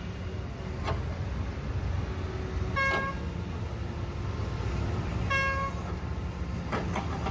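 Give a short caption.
Diesel engines of heavy earthmoving machinery, an excavator and dump trucks, running with a steady low rumble.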